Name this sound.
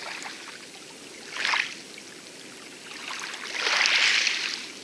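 rowboat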